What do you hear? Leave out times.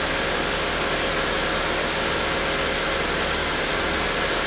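A steady background hum with a few light handling clicks.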